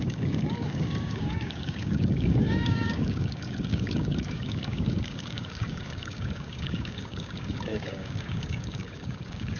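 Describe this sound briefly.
Shallow stream water running and trickling around a submerged drain pipe, over a steady low rumble.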